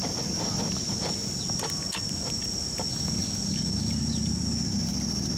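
Outdoor ambience: a steady high-pitched buzz under scattered light clicks and rustles, with a low rumble that swells about three and a half seconds in.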